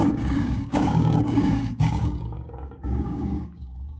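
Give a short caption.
A string of separate animal calls.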